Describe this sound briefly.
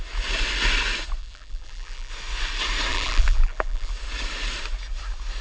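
Snowboard riding through slushy spring snow.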